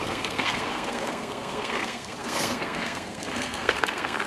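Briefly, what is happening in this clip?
Mountain bike rolling fast down a dirt trail: knobby tyres on packed dirt and dry leaves, with wind rushing on the microphone. The rush swells a few times, and there are a few light rattling clicks from the bike.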